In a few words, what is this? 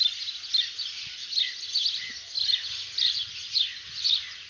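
white stork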